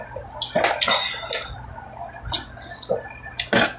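Spoon and fork clicking and scraping against a stainless steel dish while eating: a scatter of light, irregular clicks, the sharpest one near the end.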